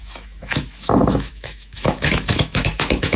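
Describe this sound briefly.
Astro Crush oracle cards being shuffled by hand: a quick, irregular run of papery taps and flicks.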